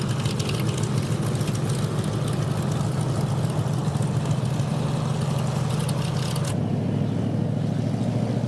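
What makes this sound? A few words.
airboat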